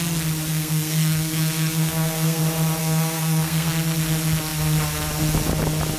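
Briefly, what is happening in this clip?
Motors and propellers of a multirotor camera drone whining steadily, the pitch wavering as the throttle changes.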